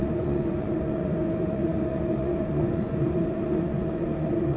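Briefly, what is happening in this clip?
Inside an Auckland AM class electric multiple-unit train running steadily through a tunnel: a constant rumble with a steady hum and a higher whine that drifts slightly in pitch.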